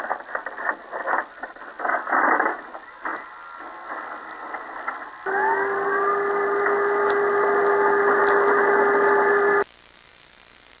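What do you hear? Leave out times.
Telephone-quality audio: a run of clattering knocks, like a handset being picked up and handled.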